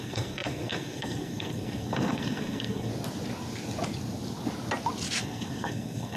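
Handling of a fishing net on a small wooden boat: scattered light knocks and clicks over a low wash of water.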